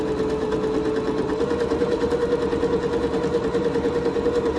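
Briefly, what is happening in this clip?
Electric sewing machine stitching a seam through two layers of fabric, its motor running steadily with rapid, even needle strokes.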